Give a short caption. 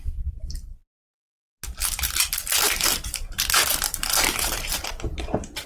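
Trading-card pack wrappers crinkling and tearing as packs are opened and the cards handled, in a string of short rustles.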